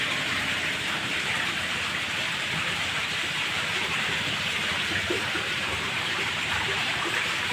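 Steady hiss of splashing, running water, even and unbroken, like water pouring or aerated in fish tanks.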